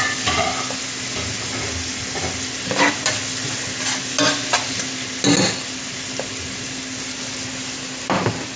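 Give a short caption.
Diced red onions sizzling in hot oil in a pot, with a steady hiss.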